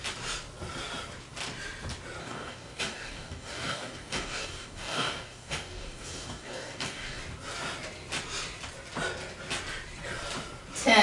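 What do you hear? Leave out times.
Two people exercising through push-ups and squats on a wooden floor: hard breathing with soft knocks and shuffles of movement.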